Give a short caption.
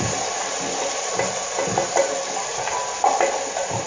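Marinated chicken sizzling as it goes into hot ghee and oil in a pressure cooker, the sizzle starting suddenly and slowly dying down, with a utensil clicking and scraping against the pot as it is stirred.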